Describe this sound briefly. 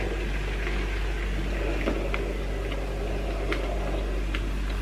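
Model Sentinel diesel shunter running on the layout's track hauling wagons: a steady electric motor hum with scattered light clicks from the wheels on the rails.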